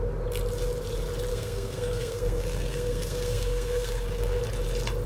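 Water poured in a steady stream into a glass bowl of dry instant noodle blocks, starting about half a second in and stopping shortly before the end, with a steady low hum underneath.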